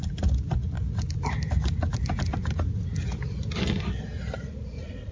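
Rapid, irregular clicking and tapping of a homemade cleaning tip being worked inside a whole-house humidifier's plastic tube to clear it. About three and a half seconds in there is a brief scraping rustle, after which it goes quieter over a low rumble.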